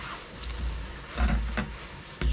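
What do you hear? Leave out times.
Hands handling an opened plastic three-pin fused mains plug and its cable on a stone countertop.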